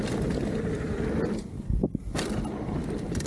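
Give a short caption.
Mountain bike rolling fast down a dry dirt trail: tyres crunching over dirt and gravel, with frequent knocks and rattles from the bike over bumps.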